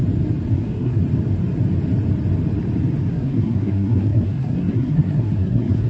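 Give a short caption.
Steady low rumble of engine and airflow noise inside the cabin of a Boeing 737-800 in flight, from its CFM56-7B turbofans.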